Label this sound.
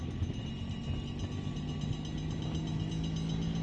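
pickup truck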